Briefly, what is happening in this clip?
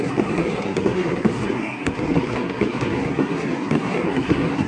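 Fireworks display going off in a dense, continuous barrage of bangs and crackling, the reports running together with no gaps.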